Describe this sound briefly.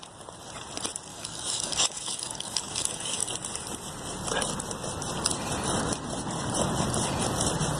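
Rustling and crackling from plants being handled and from the camera rubbing against clothing, with scattered clicks.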